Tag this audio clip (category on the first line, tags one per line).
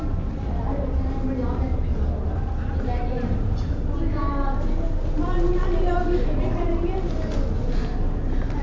Soundscapes > Indoors
ambience
filed
interior
recording
train
underground